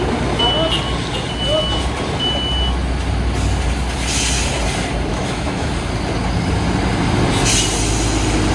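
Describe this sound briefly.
Heavy MAN tractor unit pulling a loaded low-loader on a steep hairpin.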